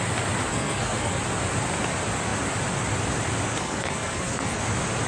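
A steady rushing hiss, like running water, with a few light clicks of chopsticks against a metal bowl, the clearest a double click about three and a half seconds in.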